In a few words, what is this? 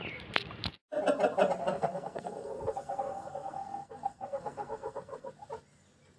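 rooster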